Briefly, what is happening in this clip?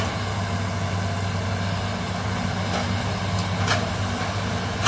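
Diesel engine of a Hitachi hydraulic excavator running steadily as it digs and swings loads of soil, its note swelling and easing with the work.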